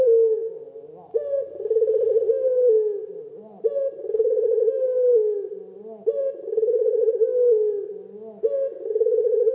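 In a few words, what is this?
dove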